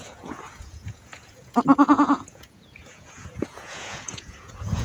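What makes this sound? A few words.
goat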